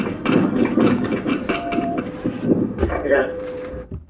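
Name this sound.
voice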